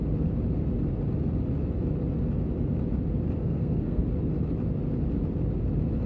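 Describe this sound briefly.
Airbus A320 cabin noise in flight: a steady low drone of the jet engines and rushing airflow, with a faint steady hum, heard from inside the passenger cabin.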